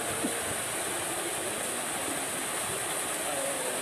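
Steady, dense splashing of a crowd of milkfish thrashing and leaping at a pond's surface as a harvest net hems them in. There is a single sharp splash or knock about half a second in.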